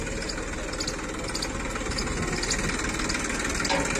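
Tractor diesel engine running steadily while it drives the hydraulic oil pump that lifts a loader bucket full of manure, its sound growing slowly louder. A brief knock comes near the end.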